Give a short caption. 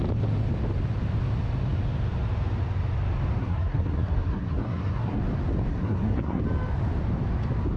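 Wind buffeting a handlebar-mounted action camera's microphone over the running 1994 Kawasaki Vulcan 500's parallel-twin engine as the motorcycle rides in city traffic.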